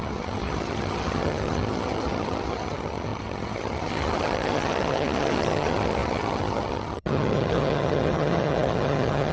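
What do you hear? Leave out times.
Ocean surf breaking on a beach.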